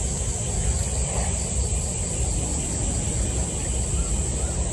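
Steady outdoor ambience: a continuous high-pitched insect chorus over a low, uneven rumble.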